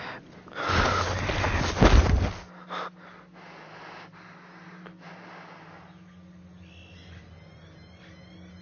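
A man gasping and breathing hard, heard close up: one loud rush of breath lasting about two seconds. After it come a low steady hum and fainter breathing.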